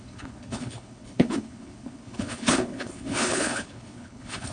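A small cardboard box being opened by hand: two sharp taps, then a brief scratchy rustle as the flaps are folded back.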